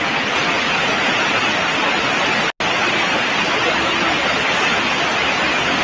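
Steady background hiss with no speech, cut off completely for an instant about two and a half seconds in.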